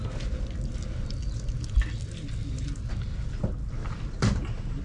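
Wet clay squishing softly under a potter's hands as the vase turns on the wheel, over a low steady rumble, with a dull knock about one and a half seconds in and a sharper click about four seconds in.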